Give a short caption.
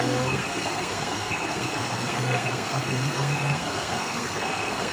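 Small waterfall pouring into a rocky stream pool: a steady rush of falling water.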